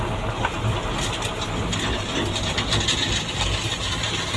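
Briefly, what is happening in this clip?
Truck's diesel engine running steadily, heard from inside the cab while the truck creeps over rough quarry ground, with cab rattles and a few sharp knocks.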